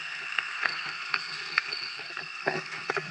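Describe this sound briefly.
A 125 cc scooter engine running at a standstill.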